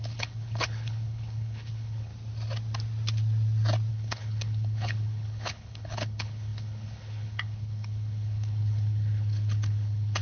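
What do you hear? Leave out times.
Wood fire crackling with many scattered sharp pops over a steady low hum.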